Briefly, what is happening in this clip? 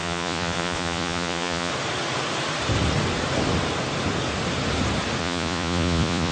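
Heavy rain pouring down in a steady loud hiss.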